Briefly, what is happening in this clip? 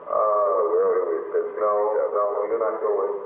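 Men talking on an old, low-fidelity tape recording from 1963: narrow, tinny voices with the lows and highs cut off, in back-and-forth conversation with short pauses.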